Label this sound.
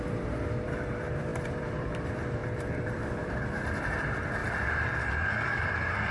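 outboard motor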